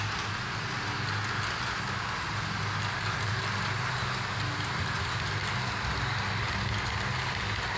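HO scale model passenger train running on sectional track: a steady low motor hum under the even hiss of metal wheels rolling on the rails, with faint ticks. The sound cuts out for an instant just after the start.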